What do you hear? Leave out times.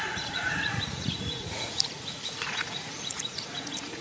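Chickens clucking faintly in the background.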